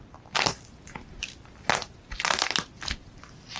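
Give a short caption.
Dried plaster clay being broken and crushed in the hands: the hard crust cracks and crunches in irregular crackling bursts while the soft clay inside is squeezed and torn.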